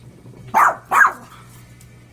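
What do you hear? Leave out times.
A chihuahua barking at a washing machine.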